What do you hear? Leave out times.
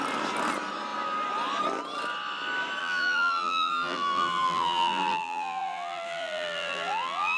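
Street traffic noise with engines and voices.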